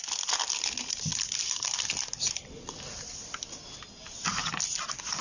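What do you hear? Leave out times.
Foil Yu-Gi-Oh booster pack wrapper crinkling as it is torn open and the cards are pulled out, a dense run of small crackles.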